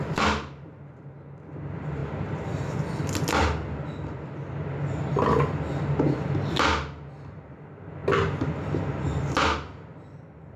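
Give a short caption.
Chef's knife slicing a raw carrot into rounds on a plastic cutting board.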